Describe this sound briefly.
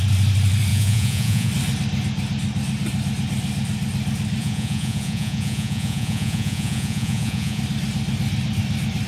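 Stock GM LS1 5.7-litre V8 running on open headers just after its first start. It runs unevenly.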